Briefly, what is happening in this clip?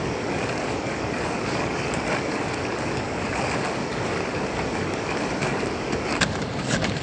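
Steady outdoor rushing noise, like wind.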